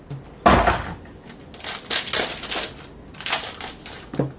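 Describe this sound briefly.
Foil trading-card pack wrappers being torn open and crinkled, with cards clicking and tapping as they are handled, and several longer crinkling stretches.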